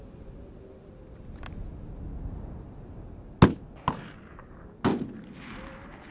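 Rifle shots fired at a wolf: a loud crack, a fainter crack just after it, then a second loud crack about a second and a half after the first, with a brief echo trailing it.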